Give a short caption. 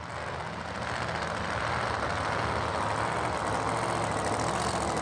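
Supercharged V8 engine of a Ford Mustang drag car running hard at high revs through a burnout.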